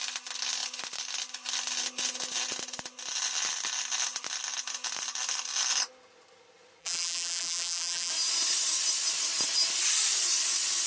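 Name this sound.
welder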